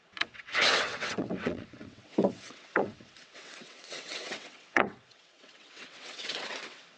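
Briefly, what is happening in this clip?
Freshly sawn poplar boards being stacked by hand, sliding and scraping as they are pushed onto the pile. Sharp wooden knocks come at irregular intervals as boards and spacer strips are set down against each other.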